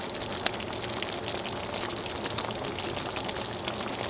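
Food frying in oil in a pan, a steady sizzle with many small crackles and a few sharper pops in the first second or so.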